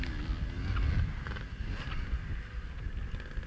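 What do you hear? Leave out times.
Vintage motocross bike's engine revving up and down as it is ridden hard round a dirt track, with heavy wind buffeting on a helmet-mounted microphone.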